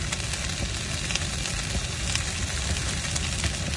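Food frying in a pan on a camping stove: a steady sizzle broken by small crackles.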